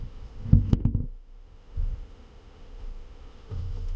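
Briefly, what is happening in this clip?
Knocks and thumps of gear being handled on a small boat while shrimp are hand-sorted on a culling tray, with small clicks and rustling from the sorting.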